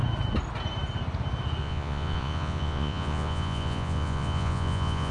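Semi-truck's diesel engine running with a deep, rapid rumble and a steady high whine above it.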